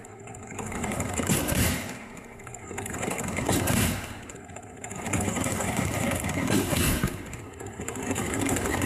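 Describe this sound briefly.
Scale-model Briggs double side-shaft gas engine running on propane through a makeshift pipe-tube mixer.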